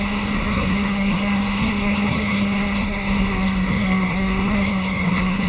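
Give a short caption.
Jet ski engine running steadily under tow load, with water rushing through its wake.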